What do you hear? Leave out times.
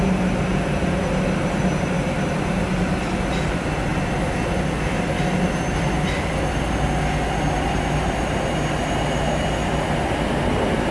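A Nagoya Municipal Subway 2000 series train with a Mitsubishi GTO-VVVF inverter, heard from inside the car. The motor whine rises in pitch and the running noise grows louder as the train picks up speed.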